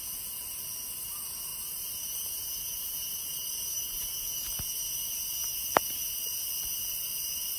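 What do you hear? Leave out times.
Forest insect chorus.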